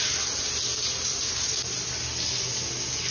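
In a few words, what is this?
bidet sprayer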